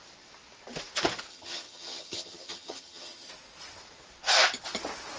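Handling noise from a Mercedes-Benz W215 CL-Class grille being turned and set down by hand: a cluster of light knocks and clicks about a second in, a few smaller clicks after, then two short rustling scrapes near the end.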